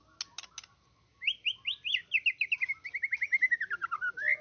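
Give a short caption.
Male white-rumped shama singing.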